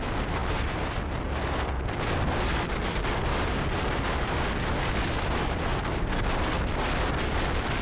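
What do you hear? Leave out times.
Loud, steady wind rush on the microphone of a camera mounted on a moving motorcycle, with no distinct engine note or other event standing out.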